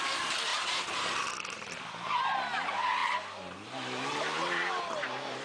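Rally car racing past and sliding through a bend, its tyres skidding, then its engine revving up in pitch as it accelerates away. The sound cuts off abruptly near the end.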